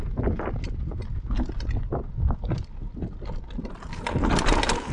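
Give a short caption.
Mountain bike running down a rough, stony off-road track: tyres crunching over gravel and the bike rattling over bumps, with wind on the microphone.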